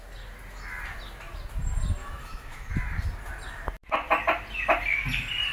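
Country chickens clucking and calling, with a string of short, sharp calls after a brief break about four seconds in.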